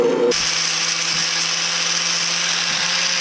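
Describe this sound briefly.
WEN drill press running steadily as it drills through steel square tubing.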